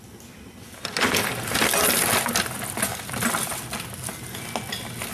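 Mountain bike clattering down a rough trail: a sudden burst of dense metallic rattles and knocks about a second in, loudest around one and a half seconds in, then easing to scattered clicks and bumps.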